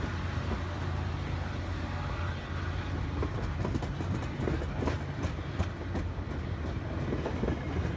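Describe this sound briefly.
Metra commuter train of bilevel gallery cars rolling past: wheels clicking over rail joints over a steady low drone, fading as the train pulls away.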